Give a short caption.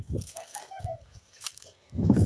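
Handheld phone recording outdoors: irregular low rumbling bumps from wind and handling on the microphone, scattered crackles of steps through dry leaves, and faint, indistinct voices.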